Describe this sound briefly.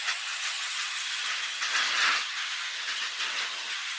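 Intermodal freight train of highway trailers on flatcars rolling past close by: a steady rushing noise of steel wheels on rail with scattered clicks and clanks.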